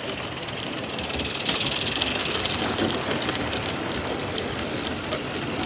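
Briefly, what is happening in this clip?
A 16mm-scale narrow gauge model train running past close by on the track.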